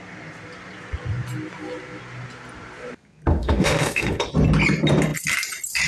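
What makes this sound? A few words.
keys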